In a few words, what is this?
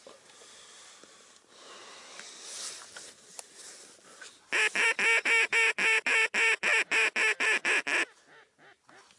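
duck call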